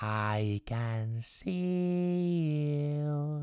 Speech > Solo speech
i can see you
movies, man